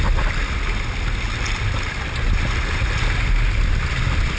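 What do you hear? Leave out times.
Wind buffeting the camera microphone over water rushing along the hull of a Hobie Wave catamaran under sail, with a few light knocks.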